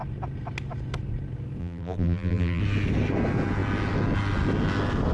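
A paramotor's engine and propeller running steadily, with a short laugh at the start. About one and a half seconds in, the sound jumps louder and rougher, with a steady low drone.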